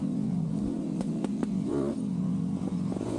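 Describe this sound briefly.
Yamaha YZ125 single-cylinder two-stroke dirt-bike engine under way, its pitch climbing high as the throttle opens and dropping back, over and over, with short knocks and rattles from the bike on rough ground.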